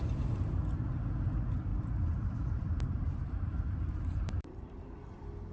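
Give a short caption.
Road and engine rumble of a moving car, heard from inside the cabin while driving in traffic.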